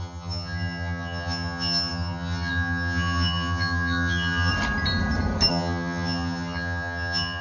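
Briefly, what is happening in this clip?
Wind chimes ringing.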